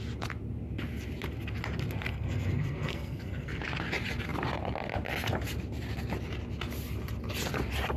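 Paper pages of a picture book being handled and turned: soft rustling and crinkling with scattered light clicks, busiest about four and a half seconds in and again near the end.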